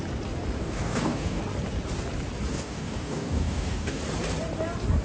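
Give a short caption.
Busy pedestrian street ambience: passers-by talking indistinctly over a steady low rumble of wind on the microphone. A few short low thumps stand out.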